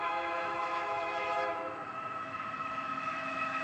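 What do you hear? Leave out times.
Freight locomotive horn sounding several blasts.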